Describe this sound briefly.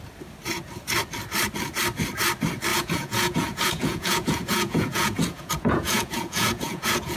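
Handsaw cutting through a pressure-treated timber by hand, in steady back-and-forth strokes.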